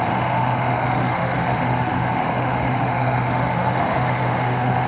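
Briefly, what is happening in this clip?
Steady running noise of an SRT Red Line electric commuter train (Hitachi AT100) heard from aboard, with a constant low hum under the rumble of the ride.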